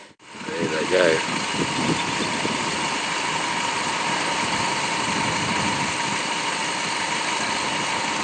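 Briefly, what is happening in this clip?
Tractor engine running steadily.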